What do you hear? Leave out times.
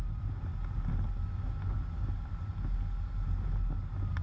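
Wind noise on a front-bumper-mounted GoPro's microphone and tyres running over a rough dirt road, with a faint steady whine above it and a few knocks from the road surface.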